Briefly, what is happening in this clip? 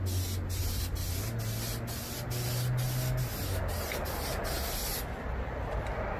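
Duplicolor clear coat aerosol can spraying.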